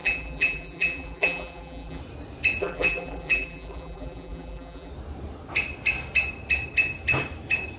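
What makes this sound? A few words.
animal call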